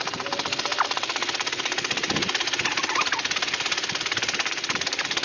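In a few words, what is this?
foot pump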